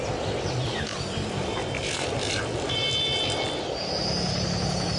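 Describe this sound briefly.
Steady low outdoor rumble with a few short, faint bird chirps.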